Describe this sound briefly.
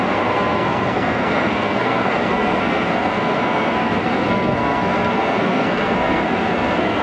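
Cabin noise of a Keikyu 600-series electric train running at speed: a steady rolling rumble with a thin high whine that drifts slowly lower in pitch.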